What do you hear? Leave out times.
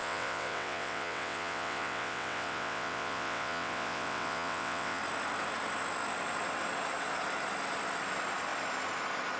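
Diesel tractor engines running in three clips joined by sharp cuts. First, a front-loader tractor pushes a pile of soil.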